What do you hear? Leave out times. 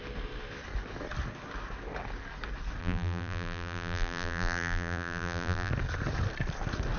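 Ice skate blades scraping and cutting across rough outdoor pond ice during play, under a steady low rumble.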